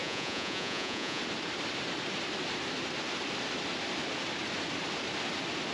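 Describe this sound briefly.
Kravica waterfall's cascades: a steady, unbroken rush of falling water.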